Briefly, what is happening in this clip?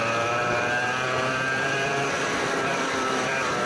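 A 100cc two-stroke kart engine heard onboard at racing speed.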